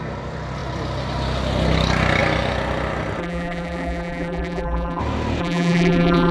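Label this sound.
vehicle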